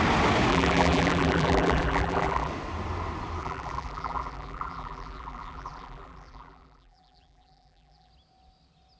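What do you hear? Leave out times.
An electric train runs past close by at speed.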